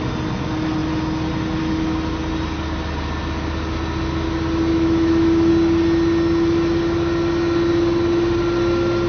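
Beko WMB71643 PTSI washing machine spinning its drum, driven by its ProSmart Inverter motor. A steady motor whine rises slowly in pitch as the drum gathers speed, with a low rumble underneath, and it gets a little louder about halfway through.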